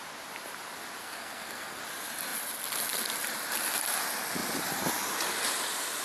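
Car tyres hissing on wet asphalt as cars drive toward the listener, growing louder from about two seconds in, with scattered sharp clicks.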